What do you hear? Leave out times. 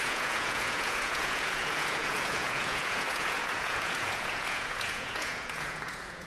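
Audience applauding.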